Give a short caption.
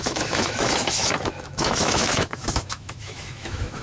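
Paper record sleeves and cardboard album jackets rustling and scraping as vinyl records are handled, in irregular bursts with a few sharp taps.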